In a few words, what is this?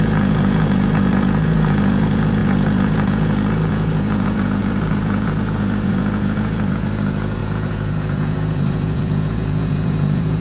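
motorcycle engine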